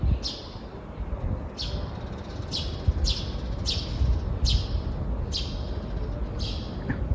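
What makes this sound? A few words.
bird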